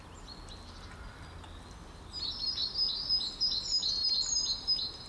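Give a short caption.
A songbird singing.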